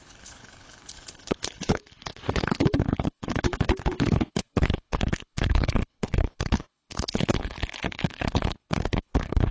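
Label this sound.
water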